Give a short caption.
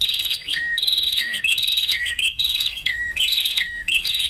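Tailorbirds (prenjak) calling noisily.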